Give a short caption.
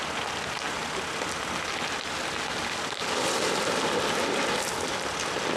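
Mercedes GLE SUV rolling slowly over a rough gravel and stone track: tyres crunching on loose stones.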